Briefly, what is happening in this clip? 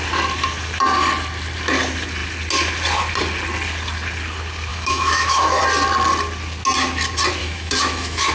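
Metal spatula stirring and scraping a thick beef and potato curry around a wide metal karai, in runs of scraping strokes, with the food frying underneath.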